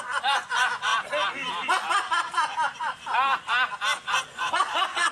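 High-pitched human laughter: a long run of short, quick laughs, several a second.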